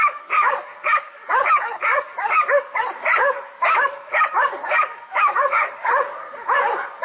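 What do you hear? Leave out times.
Several hunting hounds baying and barking without pause at a wild boar they are holding at bay.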